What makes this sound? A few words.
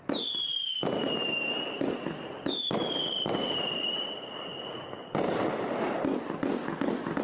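fireworks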